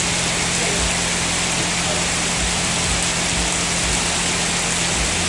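Heavy tropical rain falling steadily on pavement and foliage: a dense, even hiss with a steady low hum beneath it.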